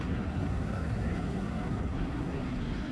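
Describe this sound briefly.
A car driving: steady engine and road noise.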